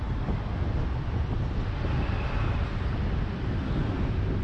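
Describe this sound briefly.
Steady low rumble of road and wind noise while driving through city traffic, with car horns honking.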